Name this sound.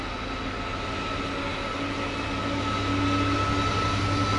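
diesel train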